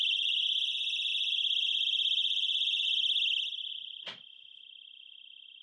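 Pull-pin personal alarm sounding a loud, high-pitched tone with a fast flutter. It fades as it is lowered into a foam-insulated wooden box. The lid shuts with a knock about four seconds in, and the alarm goes on, much quieter and muffled by the foam.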